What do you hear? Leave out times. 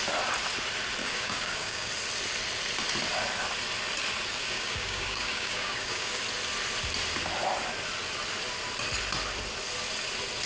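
Pork belly cubes sizzling as they fry in a pot, stirred with a metal spoon that clicks against the pot now and then. The pork is frying to render out its fat.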